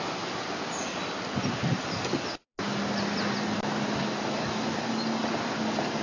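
Outdoor street ambience: a steady rushing noise with a few faint, high bird chirps. The sound drops out briefly about two and a half seconds in, and after it a steady low hum runs under the noise.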